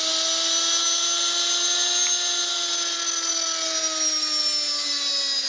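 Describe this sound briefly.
Balay/Bosch washing-machine brushed universal motor running unloaded, wired straight to the mains.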